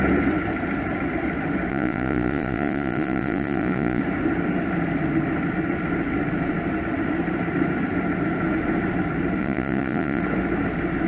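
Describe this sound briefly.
Offshore powerboat engines idling steadily, a constant rumble with a steady tone running over it.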